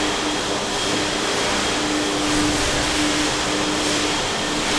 Heavy sound of the cleanning a hallway at Convento de Cristo in Tomar, also voices and resonation of the space. Recorded with a pair of Primo 172 capsules in AB stereo configuration onto a SD mixpre6.